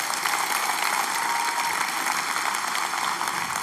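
Church audience applauding steadily, easing off toward the end.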